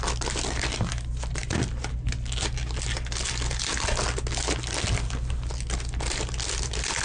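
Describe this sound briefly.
Foil wrappers of 2019 Donruss Optic trading-card packs crinkling and tearing as they are ripped open by hand, in a string of irregular crackles.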